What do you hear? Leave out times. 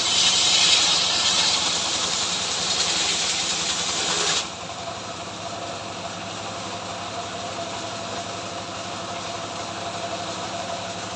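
Engine of a homemade trailer-mounted circular sawmill running steadily.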